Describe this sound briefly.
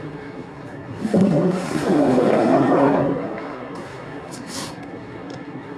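A large sheet-metal storage box being moved by hand.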